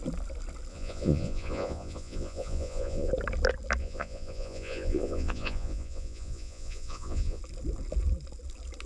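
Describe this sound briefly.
Muffled underwater sound from a camera in a waterproof housing.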